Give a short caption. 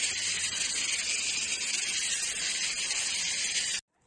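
Electric orbital sander running steadily as its pad sands a travertine wall surface: a continuous high hiss.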